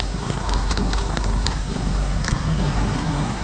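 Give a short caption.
Kitten purring steadily, close up, while suckling on a person's earlobe, with small wet clicks from its mouth scattered throughout.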